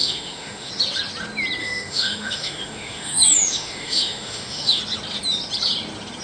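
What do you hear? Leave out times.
Small garden birds chirping and twittering. A dense stream of short, high chirps and quick warbling phrases from several birds overlaps throughout.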